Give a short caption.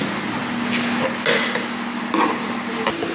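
Kitchen utensils tapping and clinking against a pan and dishes: about six short, separate clinks.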